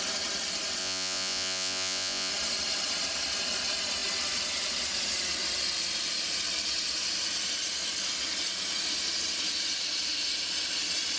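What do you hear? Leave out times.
Narrow-gauge steam locomotive 762.209 giving off a steady, loud hiss of steam over a low rumble, with no beat of exhaust chuffs.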